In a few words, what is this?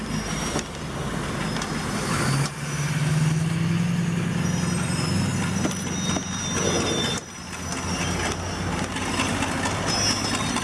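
locomotive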